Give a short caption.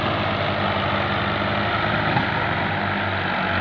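Fiat 480 tractor's diesel engine running hard while pulling a heavily loaded sugarcane trolley uphill, with the front wheels lifting under the strain.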